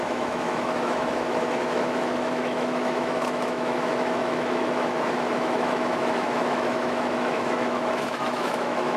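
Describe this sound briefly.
Volvo B7TL double-decker bus under way, heard from inside the upper deck: a steady drone of engine and road noise with a held whine on two steady pitches, the vacuum-cleaner-like 'hoover' of its cooling fan.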